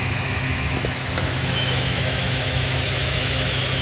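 Steady mechanical hum with an even hiss underneath, and two faint clicks just after a second in.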